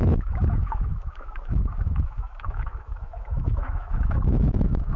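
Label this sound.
underwater water noise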